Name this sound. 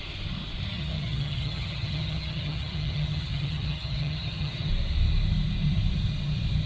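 background noise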